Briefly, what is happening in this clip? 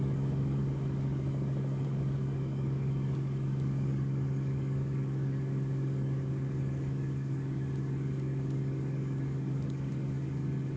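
Robinson R44 Raven II helicopter in flight, heard from inside the cabin.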